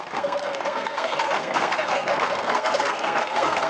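Hooves of a packed group of Camargue horses clattering fast and irregularly on an asphalt road, mixed with running footsteps and men shouting.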